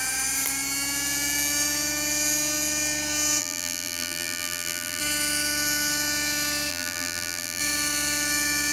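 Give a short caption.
Thunder Tiger Raptor 50 V2 nitro RC helicopter hovering, its glow engine and rotors making a steady high whine.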